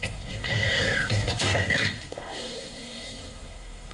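Plastic ice cube relay being worked out of its DIN-rail socket: a short scraping slide, then two sharp plastic clicks about half a second apart, around one and a half seconds in.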